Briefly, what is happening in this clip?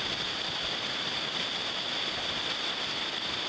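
Whitewater rapids rushing steadily around a boulder: a constant, even churning of fast river water.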